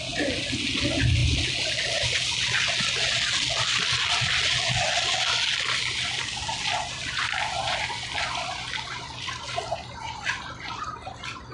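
Water sloshing and lapping at the shoreline: a rushing wash that swells to a peak midway and fades, then small splashes and drips near the end.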